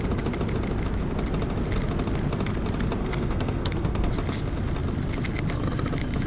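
A 1990 Mercedes-Benz 300D 2.5, heard from inside the cabin while it drives: its 2.5-litre five-cylinder diesel engine running under way, mixed with tyre and road rumble, a steady low sound.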